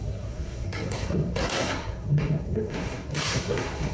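A handful of faint clicks and soft knocks with a little rustling, from a person shifting on a padded piano bench and settling at an upright piano before playing.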